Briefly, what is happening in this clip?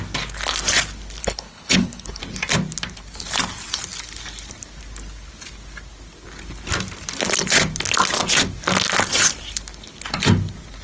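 Thick mixed slime being squeezed, stretched and pulled apart by hand, giving bursts of crackling and popping with quiet pauses between.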